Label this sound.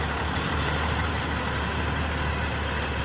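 truck engine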